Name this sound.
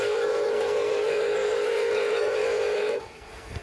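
RC truck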